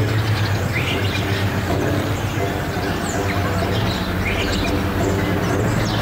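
Guembri, the Gnawa three-string bass lute, plucked in a repeating pattern of low notes, with a few short high chirps of birds over it.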